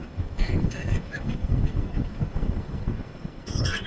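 A person's voice in short, wordless bursts, the loudest a sharp falling cry near the end, over a steady low rumble.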